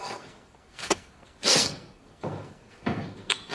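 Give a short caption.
Wooden drawers and furniture being rummaged through: a run of irregular thuds and knocks mixed with swishing rustles of papers and cloth.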